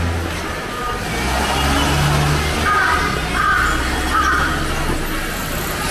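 Street ambience at a road crossing: a steady low hum of car engines, with three short calls evenly spaced a little under a second apart midway through, a crow cawing.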